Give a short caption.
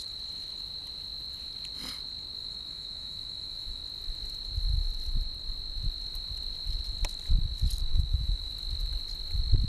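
A cricket trilling without a break, one steady high-pitched tone.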